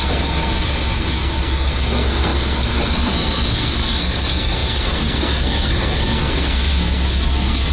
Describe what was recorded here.
walking in the Station, From the station hall, To the station platform, Footsteps